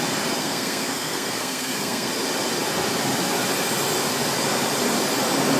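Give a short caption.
Industrial laundry machinery of a Milnor continuous batch washer line running with a steady mechanical din.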